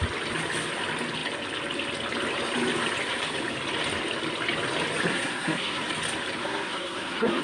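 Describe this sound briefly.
Chicken curry sizzling and bubbling in a kadhai as the thickened masala is fried down after its water has cooked off, stirred with a silicone spatula.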